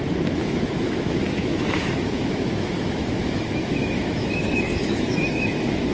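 Steady outdoor background hiss of open air, with a short rustle about one and a half seconds in and a few faint high bird chirps a little past the middle.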